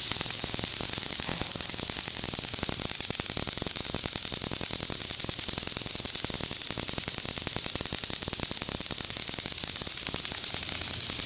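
Steady high-pitched hiss with a fast, fine crackling texture and no distinct events.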